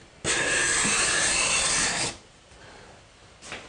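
Steel card scraper pushed along a wooden board in one stroke of about two seconds, a steady shearing hiss as its freshly burnished burr cuts fluffy shavings with little effort.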